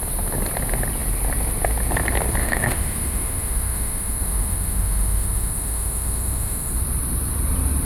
National Palace Museum, Taiwan - Plaza
in the Plaza, Sony PCM D50 + Soundman OKM II